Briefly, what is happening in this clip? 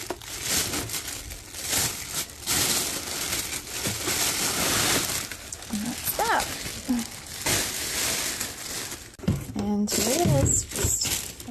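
Thin plastic waste-drawer bag crinkling and rustling in irregular bursts as it is handled in and out of a Litter-Robot 4 waste drawer.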